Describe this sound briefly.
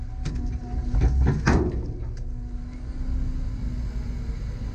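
Wet mud and dirt dumped from an excavator bucket thudding into a dump truck bed.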